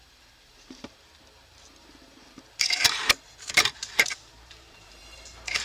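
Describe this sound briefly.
Rustling and crackling of dry leaf litter and clothing or gear close by, in two spells.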